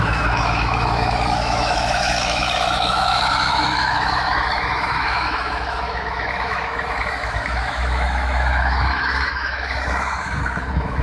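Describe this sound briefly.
Tractor diesel engine running steadily close by, a constant low rumble that does not stop.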